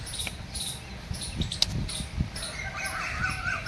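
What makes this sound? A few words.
crow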